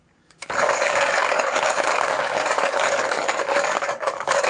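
Small hard objects rattling continuously as they are shaken in a container, starting about half a second in.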